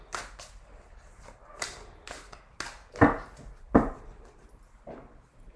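A tarot deck being shuffled and handled: scattered soft slaps and taps of cards, with two sharper knocks about two and a half and three and a half seconds in.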